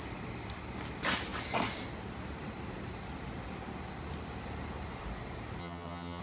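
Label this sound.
insect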